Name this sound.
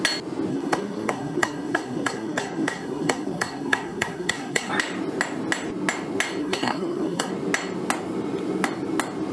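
hammer on anvil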